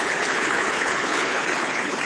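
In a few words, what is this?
applause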